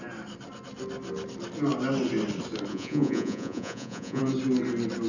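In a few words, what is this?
sandpaper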